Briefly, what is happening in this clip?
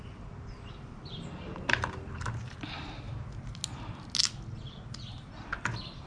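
Cooked mud crab shell crunching and cracking as it is broken apart by hand to get at the meat.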